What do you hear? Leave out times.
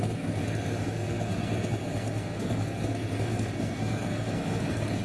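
Car engine idling steadily with a strong low hum.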